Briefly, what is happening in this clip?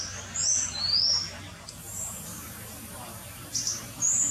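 Bird chirping.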